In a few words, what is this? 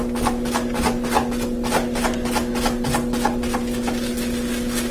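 spray paint can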